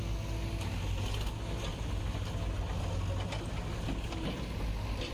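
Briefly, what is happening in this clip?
JCB 3DX backhoe loader's diesel engine running steadily while its bucket dumps soil into a tractor trolley.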